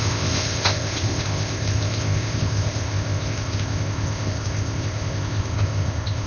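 Hot oil sizzling steadily in a kadhai with a bay leaf and a green chilli frying in it, with a few faint pops and a steady low hum underneath.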